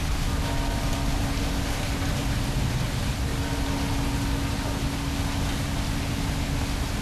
Cultural Quarter, Southampton, Southampton, Southampton, UK - fountain outside the Art Gallery
Fountain outside Southampton Municipal Art Gallery (no longer working).